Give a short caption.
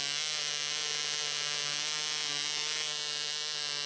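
A few light clicks.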